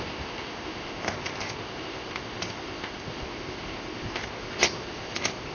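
Small wrench clicking against a metal fitting as it is turned in the aluminium sensor manifold: a few sharp metallic clicks, the loudest two about half a second apart near the end, over steady low background noise.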